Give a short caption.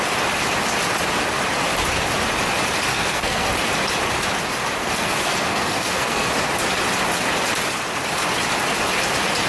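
Hail and rain hitting a carport roof in a severe thunderstorm: a dense, steady hiss of impacts that eases briefly a few times.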